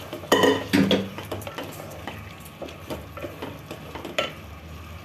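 Wooden spatula stirring mutton in tomato masala in an aluminium pot, scraping and knocking against the metal, loudest about half a second and a second in, with a soft sizzle of the masala frying underneath: the meat is being bhuna-fried.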